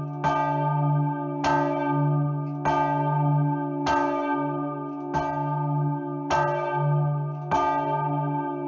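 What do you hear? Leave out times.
Large swinging church bell, the bell named Maria, rung by hand with a rope, heard from right beside it in the belfry.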